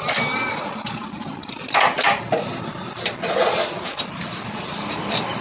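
Light clicks, scuffs and rattles of a fuel pump and sender assembly being worked by hand into the fuel tank's opening, with a few sharper knocks about two seconds in.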